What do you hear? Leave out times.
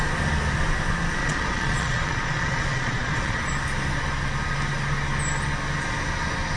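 Wright Solar bus on a Scania chassis heard from inside the passenger saloon: the diesel engine's low drone and road noise as the bus drives. Loud for the first two-thirds.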